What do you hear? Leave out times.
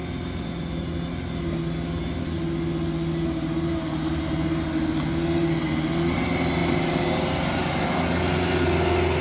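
Diesel engine of a Mitsubishi Canter Euro 4 light truck pulling uphill under an 11-tonne load, running steadily and growing louder as the truck draws near and passes close by.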